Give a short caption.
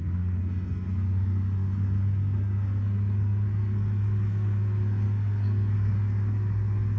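Komatsu D58E crawler bulldozer's diesel engine running steadily under load as the dozer pushes dirt, a deep, even hum.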